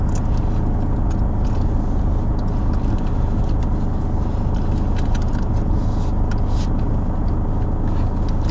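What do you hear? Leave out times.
Car engine idling steadily while the car sits stationary, heard from inside the cabin as a constant low rumble.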